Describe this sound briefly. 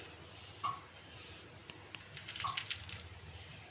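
Scattered light clicks and taps, some with a brief ring, as small sugar-coated chocolate buttons (gems) are handled and set one at a time on custard in a glass mug.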